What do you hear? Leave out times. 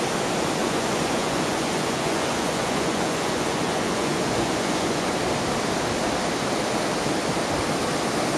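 A waterfall rushing steadily over rock into a pool.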